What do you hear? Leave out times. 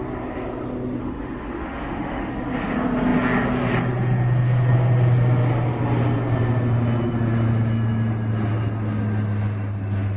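Four-engine Lockheed C-130 Hercules turboprop flying low overhead.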